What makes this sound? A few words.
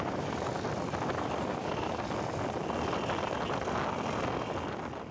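wind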